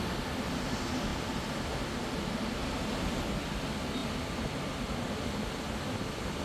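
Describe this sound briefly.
Fast river water rushing steadily through rapids below a waterfall, an even noise without breaks.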